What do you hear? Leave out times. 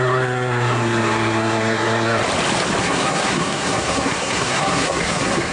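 Boat motor running steadily, its pitch wavering slightly.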